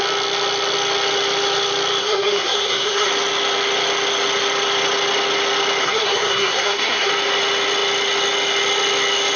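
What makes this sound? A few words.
milling machine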